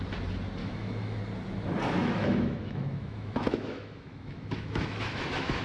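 Plastic fish crates being handled and shifted across the floor, with clattering and scraping and a few sharp knocks about halfway through, over a steady low machine hum.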